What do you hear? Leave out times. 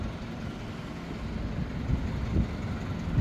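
City street ambience: road traffic running past, heard as a steady low rumble with a few brief louder bumps.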